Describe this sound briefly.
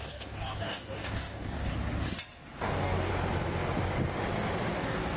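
Outdoor street ambience with faint distant voices.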